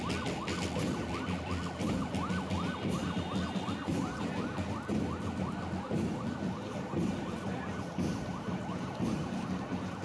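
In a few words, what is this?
siren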